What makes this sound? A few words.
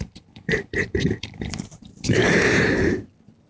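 cat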